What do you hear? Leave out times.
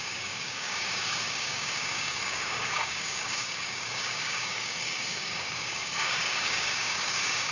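Oxy-fuel cutting torch hissing as it burns through a seized steel track-shoe bolt on an excavator track. The rushing hiss is steady and swells and eases a few times.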